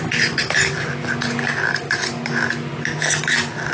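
A metal spoon scraping thick sweetened condensed milk out of an opened tin can: a run of quiet, irregular short scrapes and clicks.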